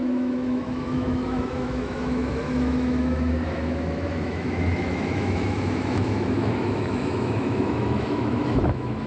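Berlin U-Bahn class H97 train accelerating out of the station: its traction drive gives a whine of several tones rising steadily in pitch over the rumble of wheels on the rails. The sound changes abruptly about eight and a half seconds in.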